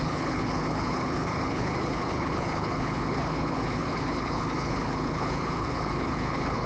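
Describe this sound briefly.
Wood-Mizer LT35 band sawmill's engine running at low speed.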